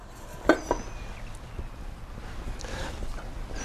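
Handling noise from a canvas haversack being packed: rustling as a cup is pushed into the bag, with a couple of light knocks about a second in.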